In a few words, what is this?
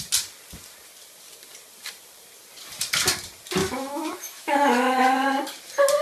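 dog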